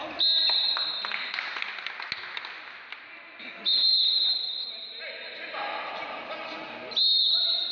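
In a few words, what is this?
whistle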